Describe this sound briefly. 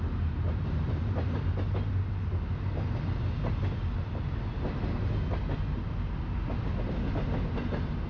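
GO Transit bilevel commuter train rolling alongside the platform: a steady low rumble with a run of clicks and clacks from the wheels over the rail joints.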